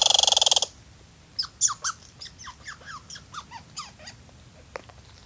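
Red squirrel's rapid, buzzy chatter that cuts off abruptly about a second in. After it comes a run of faint, high, quickly falling chirps over the next three seconds.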